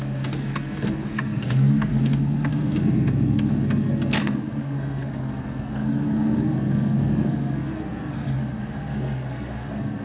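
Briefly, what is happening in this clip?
Car engine and road noise heard from inside the cabin while driving.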